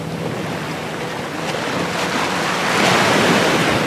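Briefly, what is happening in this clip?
Surf breaking and washing over jetty rocks, swelling in two surges.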